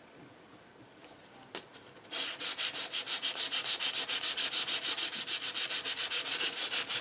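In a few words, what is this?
sandpaper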